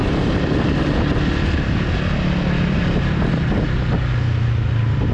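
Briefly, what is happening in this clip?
Motorcycle engine running at a steady cruising pace over a rushing noise.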